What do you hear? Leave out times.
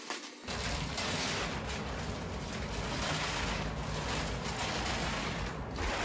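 Plastic film crinkling and crackling around a Zinus hybrid spring mattress as it unfolds and the wrap is pulled off.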